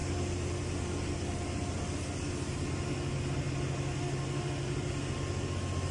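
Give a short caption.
Steady drone of heavy industrial plant machinery: a continuous low hum under an even hiss.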